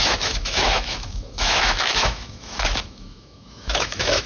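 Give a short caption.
Metal watermelon slicer and scoop scraping and cutting through the flesh of a watermelon in a run of strokes, hollowing out the melon.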